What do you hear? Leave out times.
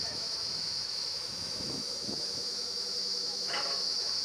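Truck-mounted borewell drilling rig running steadily, a low mechanical rumble under a constant high hiss.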